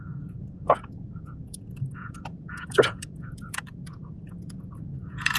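Small scattered clicks and light scrapes of a plastic spudger working a ribbon-cable connector loose on an Xbox Series X board, the loudest click about two and a half seconds in. A short rustle of handling near the end.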